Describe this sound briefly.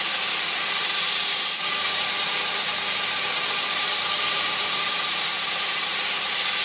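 Belt grinder running with a steel knife blade pressed against the abrasive belt: a steady hissing grind over the motor's hum, dipping slightly a few times.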